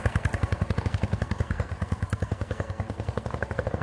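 Royal Enfield single-cylinder four-stroke engine running at low revs, an even thumping of about ten beats a second.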